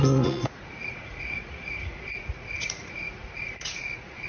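A cricket chirping steadily, about three chirps a second. A few faint clicks of a knife blade on a red onion being peeled sound over it.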